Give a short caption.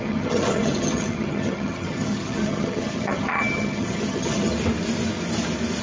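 Kitchenware clatter as food is tipped from a small ceramic bowl into a frying pan and stirred with a spatula.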